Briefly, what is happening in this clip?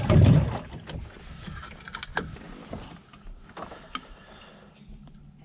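Hand-handling noises in a small boat.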